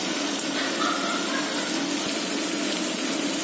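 Capsicum and onion frying in a wok over a gas burner: a steady sizzling hiss over a continuous low hum.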